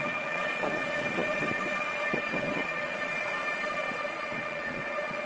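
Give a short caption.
ÖBB class 1116 Taurus electric locomotive pulling away with a train: its traction converters give a steady, high multi-tone whine.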